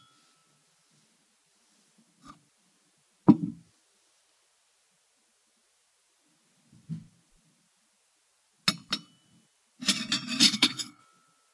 Old tea cups and spoon
Old tea cups